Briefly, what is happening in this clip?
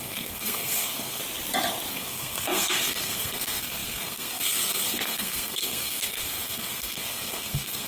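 Chicken thighs sizzling on the grate of a charcoal grill.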